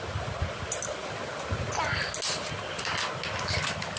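Soft clicks and taps of a crayon being worked on paper over quiet room noise, the sharpest click about two and a half seconds in.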